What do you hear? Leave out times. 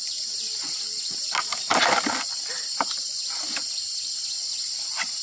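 Insects chirring steadily at a high pitch, with a few scattered knocks and rustles.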